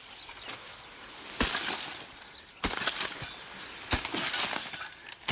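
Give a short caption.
A hand hoe chopping into dry earth and straw, digging out a hole.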